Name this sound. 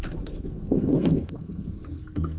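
boat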